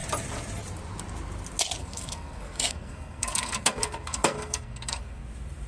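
Steel spanners and socket tools clinking and rattling as they are handled and set down on a concrete floor: a run of sharp, irregular metallic clinks, busiest in the middle, over a steady low hum.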